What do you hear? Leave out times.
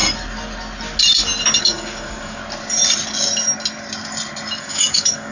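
Metal skewers of grilling fish clinking against the metal rails of a charcoal grill as they are handled and turned: a series of sharp, irregular clinks.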